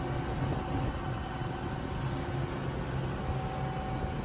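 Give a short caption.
John Deere T550 Hillmaster combine harvester running steadily while standing still, a constant engine and machinery hum.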